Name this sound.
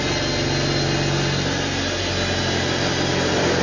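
drill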